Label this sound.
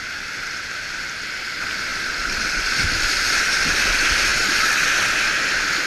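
river rapids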